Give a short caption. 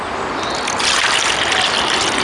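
Hands swishing a bunch of fresh coriander in a plastic bowl of water: soft, irregular splashing and trickling.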